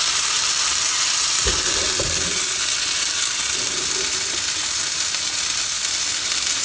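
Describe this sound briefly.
Breaded chicken breast pieces frying in oil in a nonstick frying pan on medium heat, with a steady sizzle.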